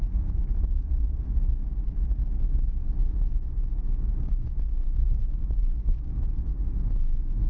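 Cabin noise of a LADA 2104 driving at road speed: a steady, deep engine and road rumble, heavy in the bass.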